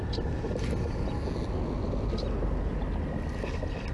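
Wind buffeting the microphone, a steady low rumble, with a few faint clicks near the start, about a second in and about two and a half seconds in.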